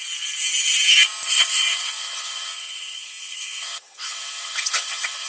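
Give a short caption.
Bowl gouge cutting the inside of a mahogany bowl spinning on a wood lathe: a high hiss of shavings being cut, with a faint steady machine whine.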